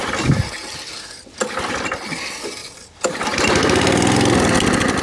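Suffolk Punch cylinder mower's Tecumseh petrol engine being pull-started on choke: the recoil starter turns it over twice, then on the third pull it fires and runs evenly for about two seconds before dropping away near the end.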